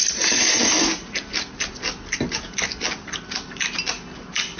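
Corn noodles slurped up loudly for about a second, then close-up wet chewing clicks, two or three a second.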